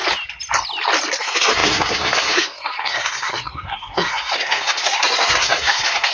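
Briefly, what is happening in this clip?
Water splashing and sloshing as a muddy plastic toy gun is washed by hand in clean water, coming in several bursts with short pauses between them.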